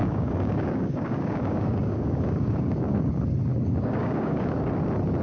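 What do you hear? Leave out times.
Wind buffeting the microphone over the steady running noise of a moving road vehicle.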